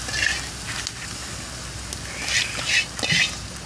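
Poultry calling in short bursts, once about half a second in and three times in quick succession near the end. A single sharp click, such as charcoal crackling under the grill, comes about a second in.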